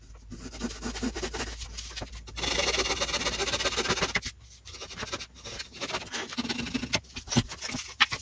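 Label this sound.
sanding block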